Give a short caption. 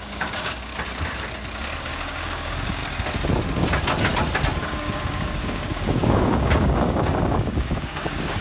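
Diesel side-loader recycling truck at work.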